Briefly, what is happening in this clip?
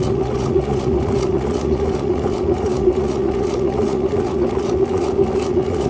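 Domestic sewing machine running steadily as it stitches through a thick folded strap under a Teflon foot: a constant motor hum with rapid, even ticking of the needle strokes.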